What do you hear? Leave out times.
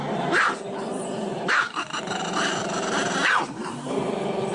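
Small black-and-tan long-haired dog howling with its head raised.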